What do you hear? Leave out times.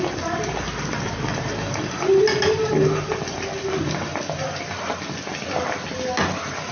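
Kachoris deep-frying in hot oil in a kadhai: a faint, steady sizzle, with a few sharp clicks spread through it.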